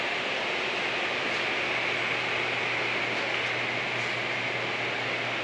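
Steady hiss with a constant low hum, the room tone of a building's air handling.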